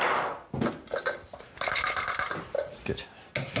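Mostly people's voices and laughter, opening with a short rush of noise, with a few light knocks and clatters of kitchen equipment being handled.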